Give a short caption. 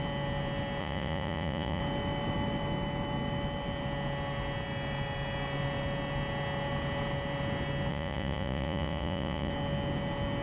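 RC model aircraft's motor and propeller running steadily in flight, heard from the onboard camera as a steady whine of several tones that drift slightly in pitch, over a rush of air noise.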